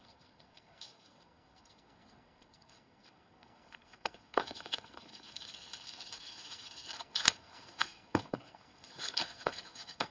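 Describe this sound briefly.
A wooden stick scraping body filler, mixing it on a paper plate and smearing it over a cast-metal air compressor part.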